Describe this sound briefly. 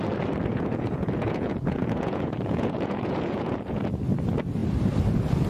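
Strong wind buffeting an outdoor camera microphone.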